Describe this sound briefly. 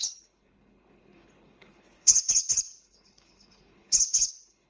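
Olive-backed sunbird (sogon) singing loudly.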